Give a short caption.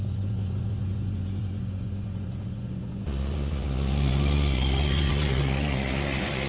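Vermeer CTX mini skid steer's engine running steadily and loud.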